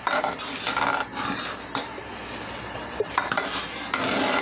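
Metal spoon scraping and knocking against a cooking pot in a series of irregular strokes, over a low steady hum.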